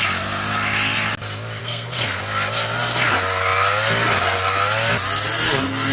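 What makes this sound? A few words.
motorbike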